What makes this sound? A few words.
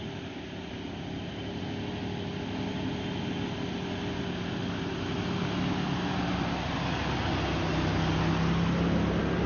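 truck engine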